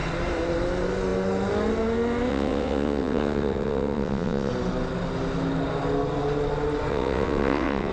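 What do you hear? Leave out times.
Motorcycle engine under way, its pitch rising and falling again and again as the rider opens and closes the throttle through the gears, with wind rushing over the microphone.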